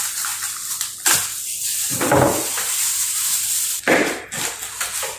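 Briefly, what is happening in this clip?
Knife cutting and scraping the flesh out of a halved pineapple shell: several faint strokes at uneven intervals.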